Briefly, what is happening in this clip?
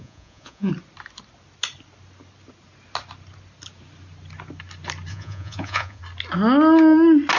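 King crab legs' shells cracking and snapping in the hands in a scatter of sharp clicks.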